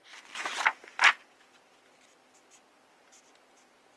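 The paper page of a children's storybook being turned by hand: a rustle and a brisk swish in the first second and a half, then faint small ticks.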